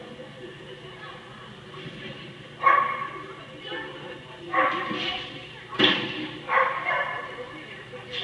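A dog barking: four short, sharp barks spaced a second or two apart, starting about three seconds in, heard played back through a television speaker.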